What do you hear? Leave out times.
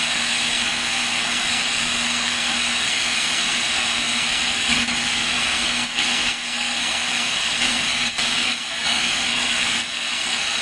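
Cessna O-2A in cruising flight: its two Continental IO-360 engines and propellers, one in front and one behind in push-pull, droning steadily, mixed with heavy wind rush over the wing-mounted camera.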